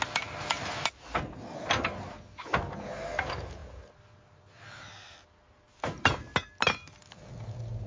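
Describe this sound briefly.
Many hand hammers striking iron in a busy metal workshop, with dense, irregular metallic clanks and clinks.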